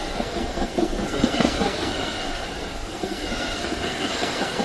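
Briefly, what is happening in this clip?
MBTA bilevel commuter train rolling past, its wheels clicking over the rail joints.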